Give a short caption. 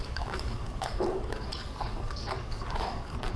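Chopsticks clicking and scraping against a ceramic bowl, with close-up chewing and mouth sounds. The clicks come irregularly throughout.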